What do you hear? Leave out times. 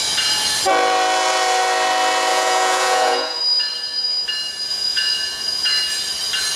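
Diesel freight locomotive's multi-note air horn sounding repeated blasts as a BNSF train passes close by.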